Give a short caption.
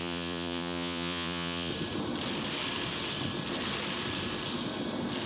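Vacuum cleaner running steadily, its hose sucking dry cereal and marshmallow pieces out of a bucket: a constant motor hum under a loud rush of air, which dips briefly several times.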